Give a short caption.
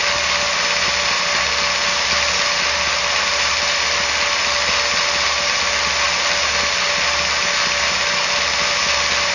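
Film projector running: a steady motor whir with the fast, even clatter of the film-advance mechanism and a constant high tone.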